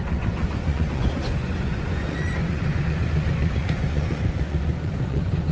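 Diesel engines of a JCB backhoe loader and a tractor running steadily together: a continuous low rumble with no revving.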